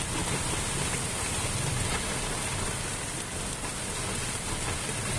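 Heavy rain falling on a vehicle's roof and windshield: a steady, dense hiss with a low rumble underneath.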